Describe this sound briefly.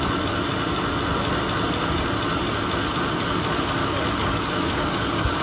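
Large band sawmill's blade cutting lengthwise through a beam of old, very hard coconut palm wood, a steady machine noise.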